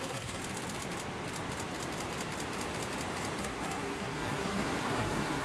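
Steady rushing noise of heavy surf and wind, growing a little louder near the end. A fast, high ticking runs over it and stops about four seconds in.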